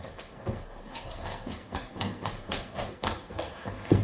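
A Goldendoodle's claws clicking on a wooden floor as it walks off: a faint, quick, irregular run of ticks.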